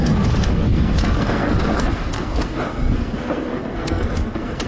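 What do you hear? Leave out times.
Mountain bike ridden fast down a dirt trail.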